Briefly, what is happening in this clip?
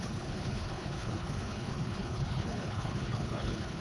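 Tokyo Metro Hanzomon Line subway train running, a steady low rumble.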